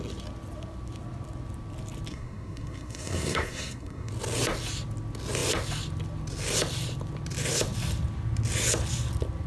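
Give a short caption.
Kitchen knife slicing peeled apple on a wooden cutting board.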